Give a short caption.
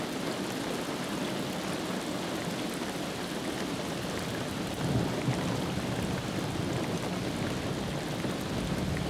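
Steady rain falling.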